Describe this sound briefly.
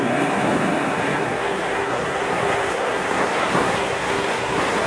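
Steady rush of wind and water heard from a boat under way, with wind buffeting the microphone.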